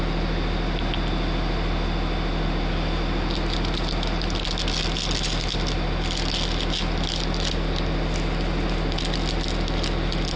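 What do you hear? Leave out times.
Steady low mechanical hum of running shop machinery.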